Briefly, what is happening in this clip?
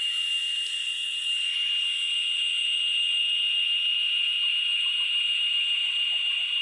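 Moza Slypod E motorized slider's motor driving its telescoping barrel out.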